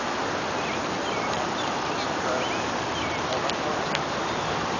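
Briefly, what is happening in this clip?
Steady wind noise, with faint short bird chirps scattered throughout.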